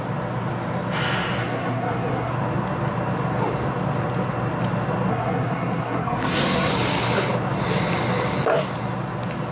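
A person breathing through the nose while gulping a drink: two hissy breaths of about a second each, then a short sharp breath out after swallowing, over a low steady room hum.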